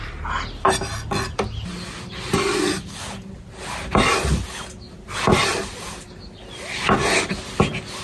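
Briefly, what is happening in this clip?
Santoku kitchen knife cutting through firm food and knocking on a wooden cutting board.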